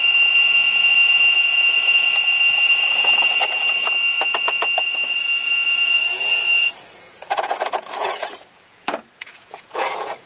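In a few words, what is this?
blower fan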